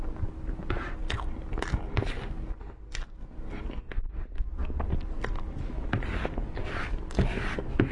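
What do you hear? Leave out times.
Close-miked chewing of soft cream cake, with many short, wet mouth clicks throughout.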